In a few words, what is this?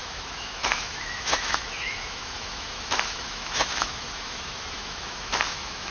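footsteps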